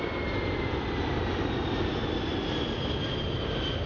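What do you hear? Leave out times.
Jet airliner passing on landing approach: a steady, loud engine rumble and rush, with a high engine whine that drops in pitch as the aircraft goes by.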